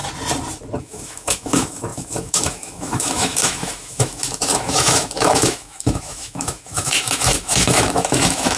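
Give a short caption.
Scissors cutting and scraping along packing tape on a cardboard box, with the tape being peeled and torn off and the cardboard rustling and knocking, in short irregular bursts.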